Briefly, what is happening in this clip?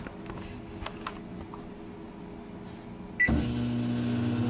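Microwave oven: a few button clicks.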